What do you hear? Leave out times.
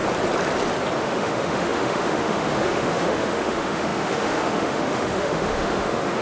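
The Ursul, a fast mountain river, rushing steadily with an even, unbroken water noise.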